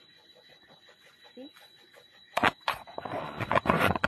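Knocks and rustling from a handheld camera being handled and swung around, starting about two and a half seconds in, over a faint steady high-pitched whine.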